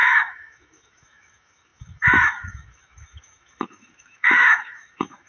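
A crow cawing loudly three times, about two seconds apart, with two short sharp knocks in between.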